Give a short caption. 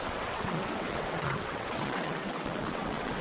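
Shallow river rapids rushing steadily around a canoe.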